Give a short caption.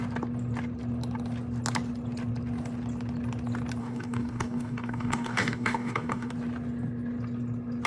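Scattered clicks and taps of a screwdriver and hard plastic parts being handled while screws are driven into a Big Mouth Billy Bass singing fish's plastic body, over a steady low hum.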